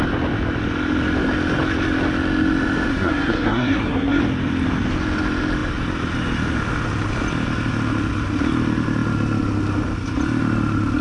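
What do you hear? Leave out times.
Yamaha dirt bike's engine running while being ridden.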